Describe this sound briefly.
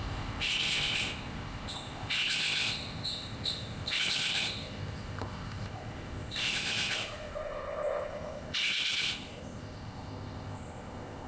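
Rufous treepies calling.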